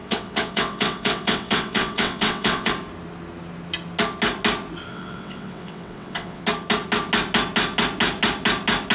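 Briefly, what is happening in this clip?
Hand hammer striking a small punch into red-hot Damascus steel held in a vise.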